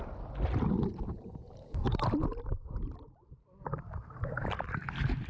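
Sea water sloshing and splashing around an action camera held at the surface by a swimmer, the camera dipping underwater at first. The splashing comes in irregular rushes, with a short lull a little past the middle.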